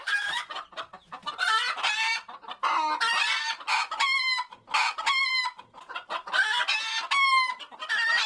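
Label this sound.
chicken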